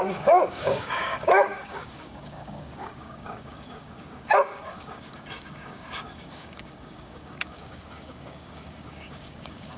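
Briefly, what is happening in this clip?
Dogs barking and yipping in play.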